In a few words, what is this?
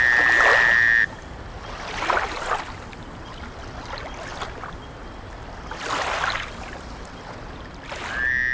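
stream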